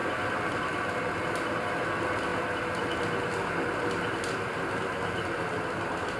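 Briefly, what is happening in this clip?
Small metal-turning lathe running steadily with its chuck spinning, a constant mechanical whine and rumble.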